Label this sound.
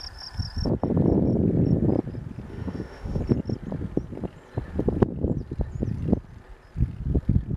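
cricket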